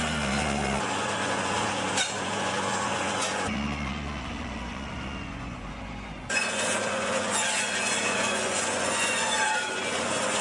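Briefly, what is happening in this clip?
New Holland T6050 tractor's diesel engine running steadily while it drives a front-loader-mounted Jansen branch saw with three circular blades. The sound's tone changes abruptly a few times.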